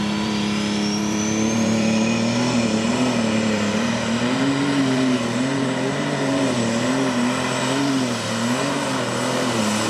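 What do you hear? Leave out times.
Oliver 2150 light limited super stock pulling tractor's turbocharged diesel engine at full power pulling the sled.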